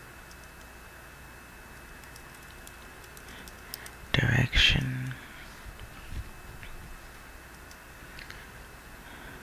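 Soft computer-keyboard typing, a few scattered keystrokes. About halfway through there is a short vocal sound lasting about a second, louder than the typing.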